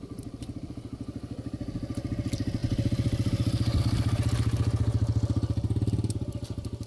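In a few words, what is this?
motor vehicle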